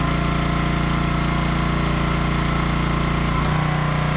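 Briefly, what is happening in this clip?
Small engine of a 27-ton log splitter running steadily at speed.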